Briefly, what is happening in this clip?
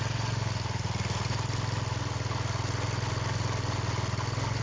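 The 16 hp Tecumseh OH160 single-cylinder engine of a 1970 Sears Suburban lawn tractor running steadily while its carburetor linkage is set by hand to get the running speed right.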